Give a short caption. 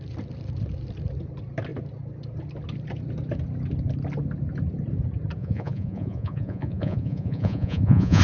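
River water lapping and trickling around a small boat's hull, with scattered drips and small splashes as a wet fishing longline is handled over the side.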